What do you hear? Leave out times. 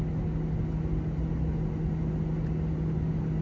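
Steady cabin drone inside an Airbus A321 on the ground after landing, engines at idle, with a constant low hum running through it.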